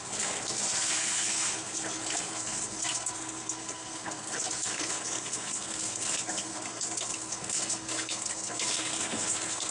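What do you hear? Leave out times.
Water running steadily from a tap or sprayer, over a steady low hum, with scattered clicks and knocks throughout.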